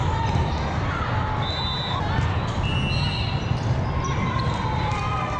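Din of a big hall full of volleyball games at once: voices and calls from players and spectators, balls being struck and bouncing on the courts, and a few short, high referee whistle blasts from neighbouring courts.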